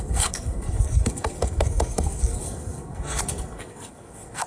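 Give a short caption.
Hands cleaning a freshly dug porcini (king bolete): rustling handling noise with repeated quick runs of sharp scratching clicks as soil and duff are scraped off the stem.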